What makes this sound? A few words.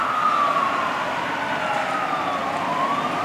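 fire truck siren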